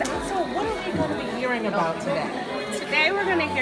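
People talking: speech and chatter in a large room, with no other sound standing out.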